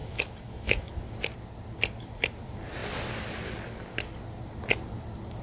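Hand pruners snipping through sweet potato vines: about eight sharp snips, six in quick succession, then a pause and two more.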